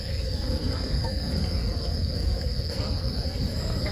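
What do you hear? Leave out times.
Steady, high-pitched drone of insects over a low rumble.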